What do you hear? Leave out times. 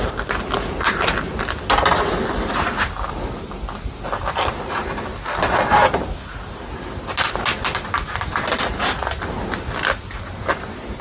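Flat steel recoil spring of a chainsaw pull starter being wound by hand into its plastic housing: scattered small metallic clicks and scrapes.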